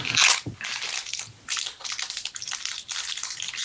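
Foil wrapper of a Topps baseball card pack crinkling as it is picked up off the stack and worked open. Two sharp crackles come in the first half second, then quieter, continuous crinkling.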